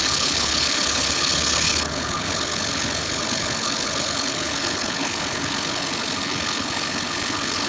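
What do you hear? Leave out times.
Fiber laser marking machine with a 3D dynamic-focus scan head running: a steady hiss of fans with two faint thin whine tones.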